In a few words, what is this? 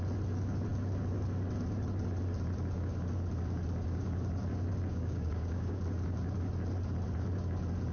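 car engine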